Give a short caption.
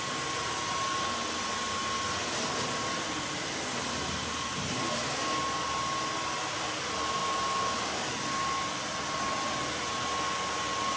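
Dyson V15 Outsize cordless stick vacuum running steadily with its laser fluffy floor head, sucking up glitter and debris from a hard laminate floor. A thin high-pitched whine rides over the motor's steady rush of air.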